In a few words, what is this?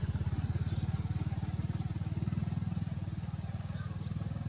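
engine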